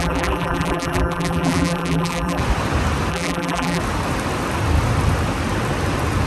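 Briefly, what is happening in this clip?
Steady rain falling, an even hiss of drops on the ground and leaves.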